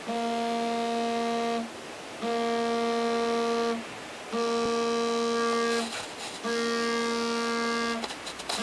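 Smartphone alarm buzzing in pulses: a steady buzz about a second and a half long, repeating every two seconds or so. A few clicks fall between the later pulses.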